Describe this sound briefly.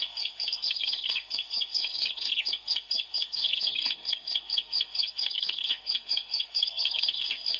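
Ciblek alang-alang prinia singing without pause.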